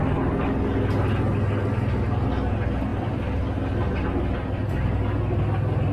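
An enclosed lifeboat's diesel engine running steadily, heard from inside the cabin as a loud, even low drone.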